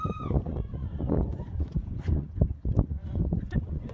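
Wind buffeting the microphone, with irregular low knocks from footsteps and handling as the camera is carried across a catamaran deck. A short, high, steady call sounds right at the start.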